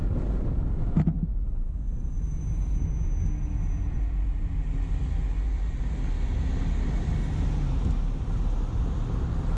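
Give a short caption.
A car driving, with steady low road and engine rumble throughout.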